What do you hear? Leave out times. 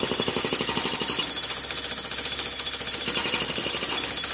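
Hydraulic breaker on a John Deere mini excavator hammering concrete with a rapid, steady pounding.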